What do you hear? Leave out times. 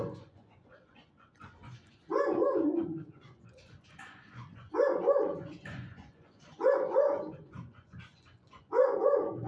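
A dog barking repeatedly.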